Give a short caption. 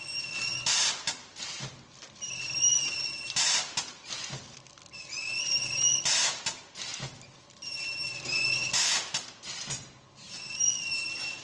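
Automatic powder packing machine with an auger filler cycling steadily.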